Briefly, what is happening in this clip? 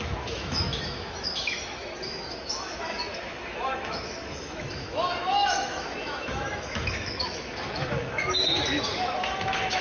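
Basketball being dribbled on a gym's hardwood court, the bounces coming in runs, with shouts and voices echoing around the hall.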